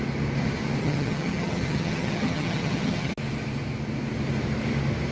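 A steady low mechanical hum over an even rushing noise, cutting out for an instant a little past halfway.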